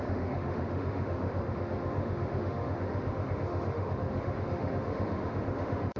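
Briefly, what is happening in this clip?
Class 742 diesel-electric locomotive running steadily under load while hauling a freight train, heard from the driver's cab.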